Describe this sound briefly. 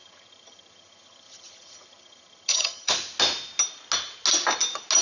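Hammer tapping a punch against the steel bearing race inside a Porsche 944 aluminum front wheel hub.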